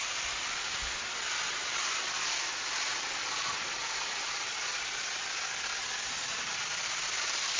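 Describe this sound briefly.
Compressed-air siphon-cup spray gun spraying solvent contact adhesive.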